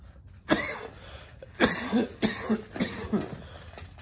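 A man coughing in a fit of repeated coughs, starting about a second in. It is the cough from harsh cannabis smoke, which he says makes him cough almost every hit.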